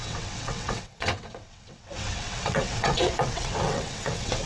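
Hot oil sizzling as fritters deep-fry in a kadhai, with a metal slotted spatula scraping and knocking against the pan several times in the second half as they are lifted out.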